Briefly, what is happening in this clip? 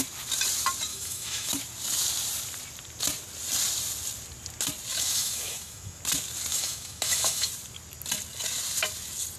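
Metal digging bar chopping into soil at the base of a plant to dig up sweet potatoes.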